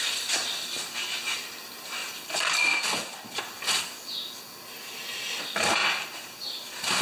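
Handling noise on a workbench: rustles and small clatters as lawnmower recoil-starter parts and a cardboard box are moved about. There are louder clatters about two seconds in, about five and a half seconds in and near the end.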